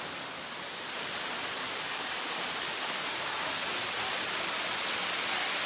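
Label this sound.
stream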